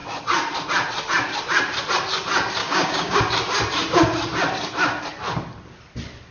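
A butcher's hand bone saw sawing through a raw carcass joint with fast, even back-and-forth strokes, stopping about five and a half seconds in.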